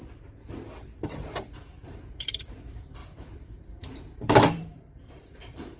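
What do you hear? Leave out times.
A ring spanner and a steel diesel fuel injector handled together.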